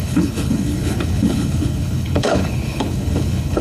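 Scissors snipping loose threads from a sewn cloth mask: faint handling noise with a few light clicks, and one sharper snip about two and a half seconds in.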